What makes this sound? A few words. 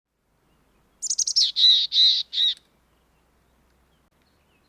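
bird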